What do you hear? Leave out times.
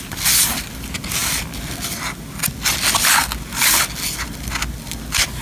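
Paper-and-card handling noise from 1990 Fleer basketball cards being sorted through: soft rustling, sliding and small clicks, with three sharper knocks spread through.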